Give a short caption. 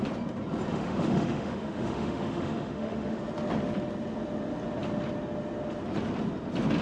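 Manx Electric Railway electric tramcar running along the track, heard from the driver's platform: a steady running hum, with the wheels knocking over rail joints at irregular intervals.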